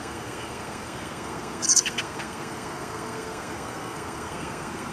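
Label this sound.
bird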